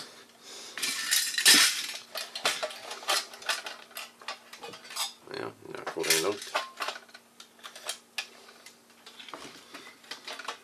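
Chrome-plated sheet-metal shell and frame of a 1936 General Electric model 600 toaster clinking and rattling as it is handled and taken apart: a string of irregular sharp metal clicks and knocks.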